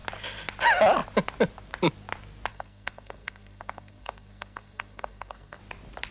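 A voice cries out briefly about half a second in, followed by a quick, irregular run of sharp footsteps on a hard tiled floor that grows fainter.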